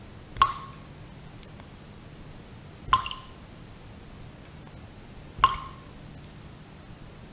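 Water dripping slowly and steadily: three drops about two and a half seconds apart, each a short ringing plink, with fainter ticks between them.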